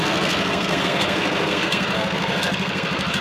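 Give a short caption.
Single-cylinder diesel tubewell engine (a 'Peter' engine) running steadily and driving the water pump, with a fast, even chugging.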